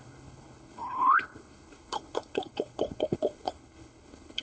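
A person whistles once, a short rising whistle, then makes a quick run of about eight mouth clicks, about five a second, with a couple more near the end: calling a German Shepherd puppy to come.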